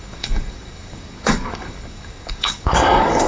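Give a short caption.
Sharp metal clicks and taps of wire snap rings being worked into place over the dust seals of a rebuilt brake caliper, a handful in all.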